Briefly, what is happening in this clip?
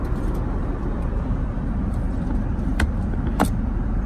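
Steady low rumble of an Airbus A380-800 cabin in flight: engine and airflow noise. A few short clicks stand out over it.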